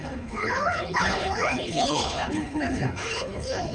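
Children's voices chattering and calling out, mixed with other people talking.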